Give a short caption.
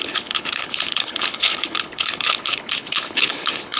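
Quick, irregular metallic clicking and rattling as a bolt is turned by hand through a new serpentine belt tensioner pulley and threaded into the tensioner.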